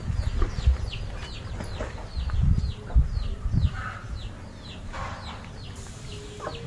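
A bird chirping over and over in short falling notes, about three a second, with low thuds and rustling of people getting up and moving about.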